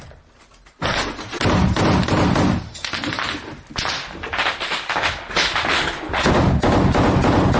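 Small-arms gunfire in rapid bursts of close, loud shots, with a brief lull about half a second in.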